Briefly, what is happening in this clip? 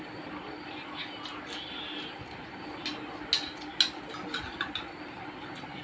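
A person eating rice by hand.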